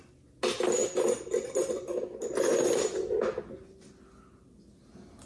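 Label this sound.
metal instruments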